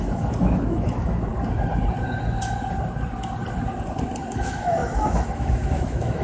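Tobu commuter electric train running along the track, heard from just behind the driver's cab: a steady low rumble of wheels on rail with scattered light clicks, and a faint whine in the middle.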